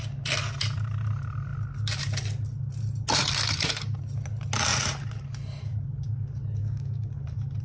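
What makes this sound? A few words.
jewellery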